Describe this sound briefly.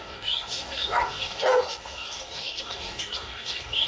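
A mixed aviary flock of budgies, finches, lovebirds and cockatiels chirping continuously.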